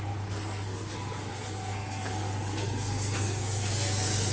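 City street ambience: a steady low hum under a background of noise that swells in the second half.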